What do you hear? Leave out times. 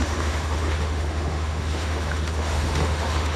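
Sea water washing and lapping, swelling and easing in level, over a steady low hum, with a couple of sharp clicks.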